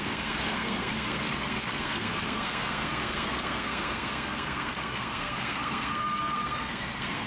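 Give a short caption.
Vacuum skin packaging line running: a steady machine noise with scattered clicks and knocks of plastic trays being handled, and short pneumatic air hisses.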